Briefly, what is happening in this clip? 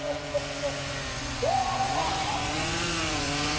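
A sustained buzzing, machine-like drone held at a steady pitch, over a low hum.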